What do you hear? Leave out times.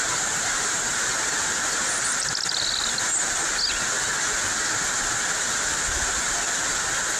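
Heavy rain falling steadily.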